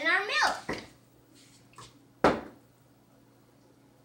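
A child's voice in the first second, then one sharp knock about two and a half seconds in: a dish or utensil set down on the kitchen counter.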